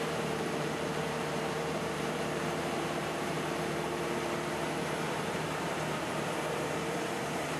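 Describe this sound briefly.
Boat travel lift running as it carries a boat in its slings.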